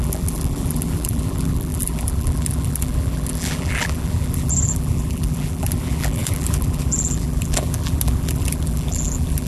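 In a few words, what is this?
stirring stick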